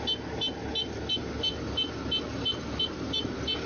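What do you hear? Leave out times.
Kubota DC-93 Extra rice combine harvester running steadily.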